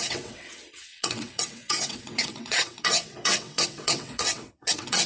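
Spatula scraping and clattering against a metal kadhai as fried Maggi noodles with chopped vegetables are stirred, a loud clatter. Softer scraping at first, then sharp strokes about two to three a second.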